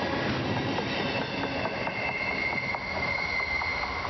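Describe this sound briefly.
A container freight train rolling past, its wheels clicking over the rail joints while squealing tones rise and fade over the steady rumble.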